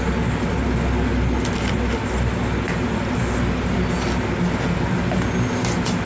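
Craft supplies being handled on a work table: a faint click partway through, then a quick cluster of sharp clicks and taps near the end, over a steady low room hum.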